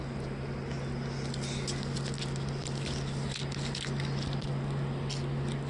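A steady low hum with a few sharp clicks over it, the two loudest about three seconds in and near five seconds.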